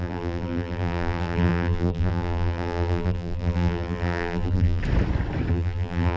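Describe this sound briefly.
Wind buffeting an action camera's microphone and a mountain bike's knobby tyres rumbling over a dirt singletrack at speed, with frequent irregular knocks and rattles from bumps in the trail.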